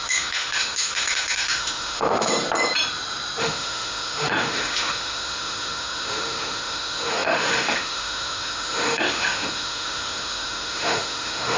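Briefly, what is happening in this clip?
Metal spoon clinking and scraping against a porcelain plate while tossing floured strips of beef liver.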